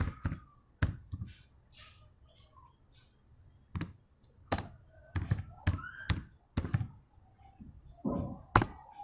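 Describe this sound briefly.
Computer keyboard being typed on: irregular runs of sharp key clicks with short pauses between words.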